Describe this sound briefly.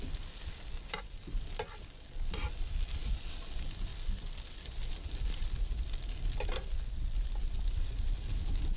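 Lobster chunks and linguine sizzling in garlic butter in a skillet on a grill, stirred and tossed with a plastic spatula. A steady hiss runs throughout, with a few short scrapes of the spatula against the pan.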